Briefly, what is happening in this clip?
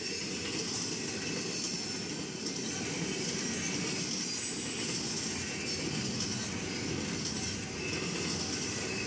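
Double-stack intermodal freight cars rolling past at speed: steel wheels on rail making a steady loud rumble with a thin high wheel squeal over it. The noise dips briefly a few times as the cars go by.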